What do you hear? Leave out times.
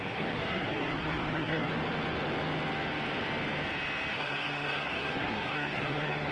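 Onboard sound of a HobbyZone Super Cub RC plane in flight: its electric motor and propeller whine steadily under loud wind rush on the onboard camera's microphone.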